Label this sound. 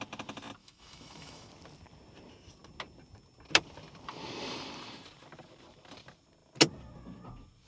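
headlight switch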